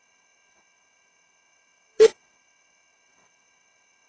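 Steady 14,000 Hz sine test tone, played on the left channel and then on the right, with a short loud blip about two seconds in.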